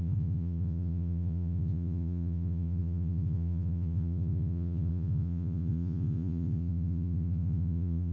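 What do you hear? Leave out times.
An ATR72-600's Pratt & Whitney PW127M turboprop and six-blade propeller drone steadily in climb, heard from inside the cabin beside the engine.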